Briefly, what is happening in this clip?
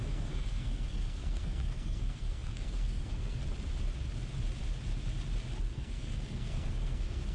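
Steady road and engine rumble inside a car driving through heavy rain, with rain hitting the windshield.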